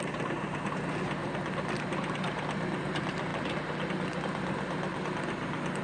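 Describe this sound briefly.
An engine running steadily at a constant speed.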